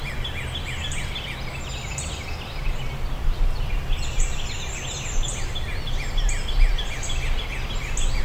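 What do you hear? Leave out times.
Outdoor night ambience: a steady low rumble with many short, high chirping calls repeating over it.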